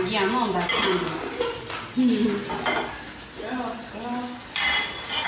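Metal cooking pots and utensils being handled: a few sharp clinks and knocks, the loudest two near the end, between low murmured voices.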